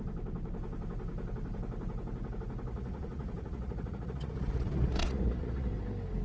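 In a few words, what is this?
diesel engine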